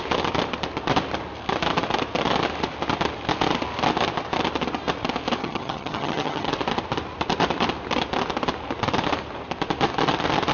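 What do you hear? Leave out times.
Aerial fireworks display.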